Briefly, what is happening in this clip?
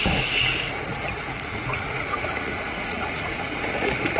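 Scuba regulator breathing heard underwater.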